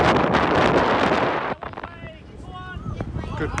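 Wind buffeting the phone's microphone, cutting off abruptly a little under two seconds in; after that, a few distant high-pitched shouts from the pitch.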